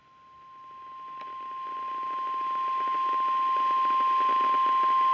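Weather radio sounding the 1050 Hz warning alarm tone: one steady pitch that swells from faint to loud over several seconds with hiss behind it, then cuts off abruptly. It signals an incoming severe weather warning.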